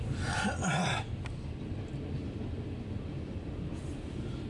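Freight train of covered hopper cars rolling past: a steady low rumble of wheels on rail, with a brief louder rush of noise about a second in.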